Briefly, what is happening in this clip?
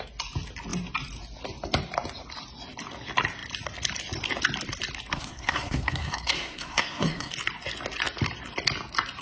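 A bully-type dog chewing raw meat: continuous wet chewing and smacking with many small sharp clicks.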